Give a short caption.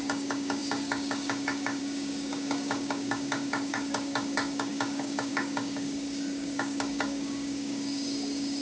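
Small hammer tapping rapidly and lightly on a thin 1 mm sheathed wire laid on a metal bench top, to crush the sheath for stripping.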